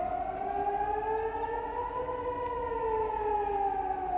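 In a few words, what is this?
air-raid siren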